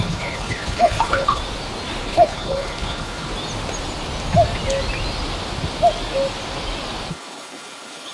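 A common cuckoo calling, its two-note call, higher then lower, repeated five times about every one and a half seconds, with small birds chirping faintly over outdoor ambience. The low background rumble drops away suddenly near the end.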